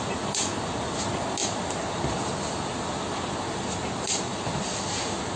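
A few sharp, scattered clicks of a modded spinning pen knocking against the fingers as it is spun and caught. The two loudest come just under half a second in and about four seconds in, over a faint steady hiss.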